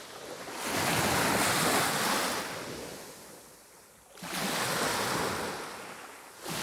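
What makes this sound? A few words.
sea waves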